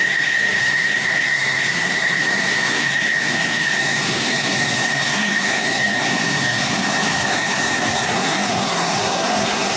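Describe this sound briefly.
Aircraft engine running steadily.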